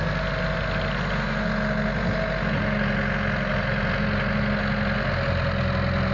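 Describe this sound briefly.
Diesel engines running steadily with an even hum: a tracked excavator working its boom and bucket, and an Eicher 650 tractor idling beside it.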